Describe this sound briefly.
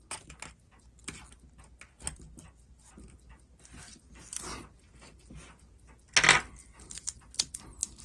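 Small metal watch parts and tools handled on a workbench: irregular light clicks and taps.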